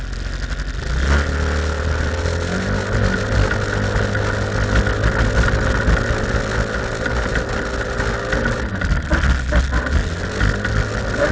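PGO 250 buggy's engine, with a Malossi CVT variator, running hard close to the onboard camera, its revs rising and falling over the lap.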